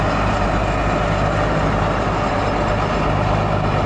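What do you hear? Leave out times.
1995 Ford school bus engine running steadily as the bus drives slowly around, a low hum that gradually fades as the bus moves away.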